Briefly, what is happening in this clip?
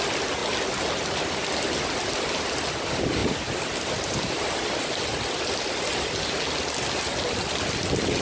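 Heavy rain pouring steadily onto wet paving and a shelter roof, with runoff streaming off the roof edge.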